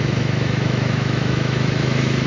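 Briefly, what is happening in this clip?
Motorcycle engine running steadily on the move, with wind and road noise; the engine note shifts a little in pitch a couple of times.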